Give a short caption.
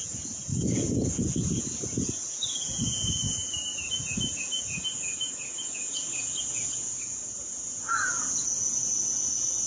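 Summer cicadas droning steadily in a high, even hiss, with scattered bird calls over it.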